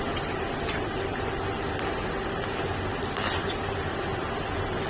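Eating sounds: a metal spoon scooping rice and vegetable stew, with a few short sharp clicks of the spoon, the loudest about three and a half seconds in, over a steady low hum.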